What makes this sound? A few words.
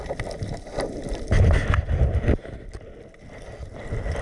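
water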